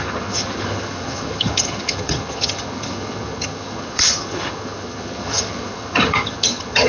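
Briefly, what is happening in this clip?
K'nex plastic rods, connectors and gears being handled and snapped together.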